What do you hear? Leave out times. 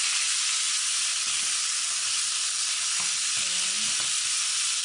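Raw chicken pieces sizzling in hot oil in a nonstick wok, being seared to brown. The sizzle comes on hard as the chicken goes in, and a wooden spatula knocks and scrapes against the pan now and then as they are stirred.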